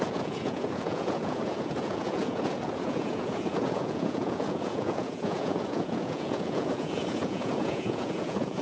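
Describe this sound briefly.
Steady rush of wind buffeting the microphone, mixed with the running noise of a train hauled by LNER A4 steam locomotive 4464 Bittern, heard from directly behind its tender.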